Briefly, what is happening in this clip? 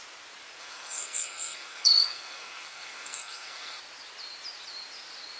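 Small birds chirping and twittering in a busy, overlapping chatter of quick high notes.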